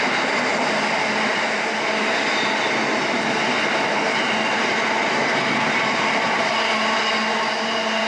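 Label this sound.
freight train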